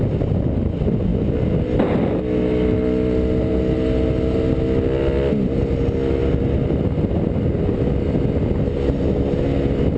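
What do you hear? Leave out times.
Honda CRF250R's single-cylinder four-stroke engine running at road speed under heavy wind rush on the helmet camera.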